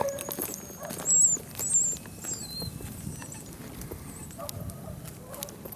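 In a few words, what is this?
dog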